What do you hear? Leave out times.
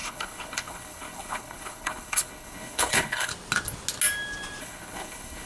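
Scattered light clicks and taps as a GTX 680 graphics card and a small screwdriver are handled while the screws holding its stock cooler are taken out.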